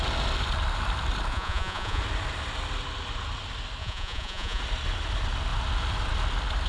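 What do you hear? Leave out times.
Adventure motorcycle riding at road speed: a steady rush of wind over the microphone with the engine running underneath.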